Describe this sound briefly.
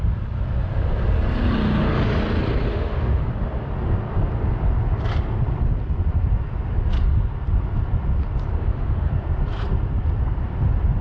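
Steady wind rumble buffeting the microphone of a moving action camera on an open road.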